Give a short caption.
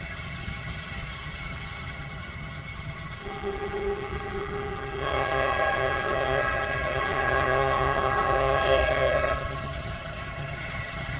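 Steam locomotive whistle from a small narrow-gauge tank engine.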